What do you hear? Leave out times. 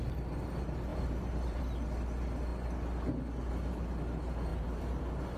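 Heavy diesel engine of a crawler crane running steadily, a low, even drone while it holds and lifts a load of concrete reef structures.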